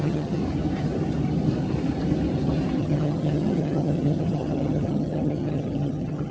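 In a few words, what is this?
machinery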